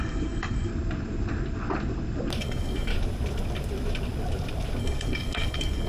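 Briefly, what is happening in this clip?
Underwater ambience picked up by a submerged camera: a steady low rumble with scattered sharp clicks and ticks.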